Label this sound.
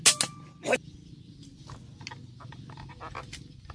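click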